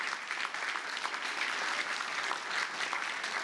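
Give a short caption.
A roomful of guests applauding, many hands clapping steadily throughout.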